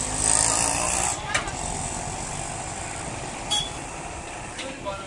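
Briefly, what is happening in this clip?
A metal ladle clinking and scraping now and then against a large iron kadai at a street food stall, over steady street noise with voices.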